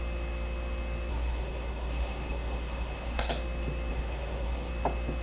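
A handful of light clicks from a computer being used, a double click a little past halfway and a few more near the end, over a steady electrical hum with a faint high whine.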